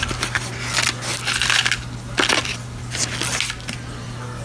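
Rustling and light clicking from handling cucumber seeds and their packet, with a string of sharp ticks over the first three and a half seconds. After that only a low steady hum remains.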